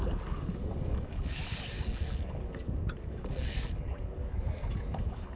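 Wind buffeting the microphone, broken by two bursts of a fly reel's drag buzzing as a hooked fish pulls line off: the first about a second long, the second a short one a second later.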